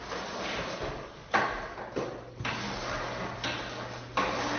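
Electric kick scooter's small hard wheels and metal deck rattling over a concrete floor, with a string of sharp knocks as it is tipped up and dropped, the loudest about one and a half seconds in.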